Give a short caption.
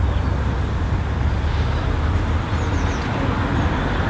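Outdoor ambience: a steady low rumble with a few faint, brief high bird chirps.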